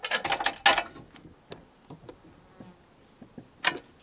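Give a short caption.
Metal-on-metal work on a lawnmower.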